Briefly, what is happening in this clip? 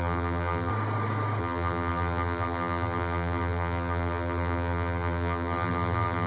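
Metal lathe running steadily with a low hum.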